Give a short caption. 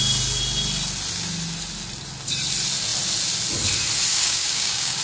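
Paneer cubes frying in ghee on a hot flat iron tawa, a steady sizzle.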